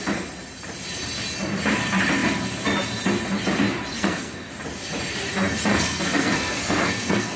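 Covered hopper cars of a freight train rolling past at steady speed, their steel wheels clacking repeatedly over the rail joints.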